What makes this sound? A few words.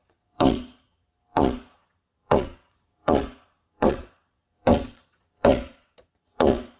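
machete chopping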